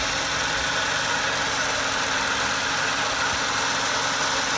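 Peugeot 107's engine idling steadily, its auxiliary drive belt just tightened and running without the squeak it made while slightly loose.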